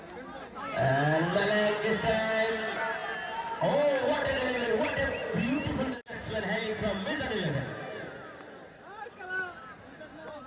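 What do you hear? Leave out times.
Mostly speech.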